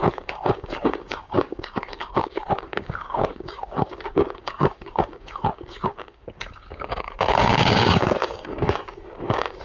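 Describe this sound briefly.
Close-miked biting and chewing of packed shaved ice: many quick, wet crunches in irregular runs.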